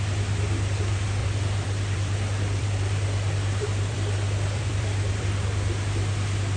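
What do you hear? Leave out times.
Steady, even hiss with a constant low hum underneath.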